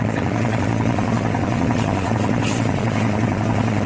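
A motor boat's engine running at a steady speed: a constant low drone with no change in pitch.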